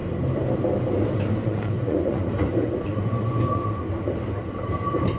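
Kintetsu 1430 series electric train running on the line, heard on board: a steady low rumble with scattered clicks from the wheels over the rails. A thin steady whine comes in about two and a half seconds in.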